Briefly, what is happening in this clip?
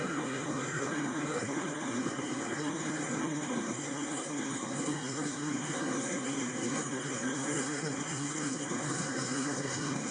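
Freight train's boxcars and tank cars rolling past: the steady noise of steel wheels running on the rails.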